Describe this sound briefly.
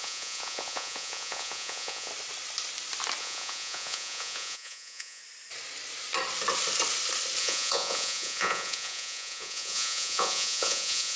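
Chopped onions frying in a stainless steel pot with a steady sizzle, while a spoon stirs them and knocks and scrapes against the pot many times.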